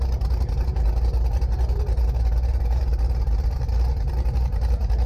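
Cammed LS V8 of a Chevy S-10 burnout truck running at low speed with a loud, steady, deep rumble, heard from inside the cab.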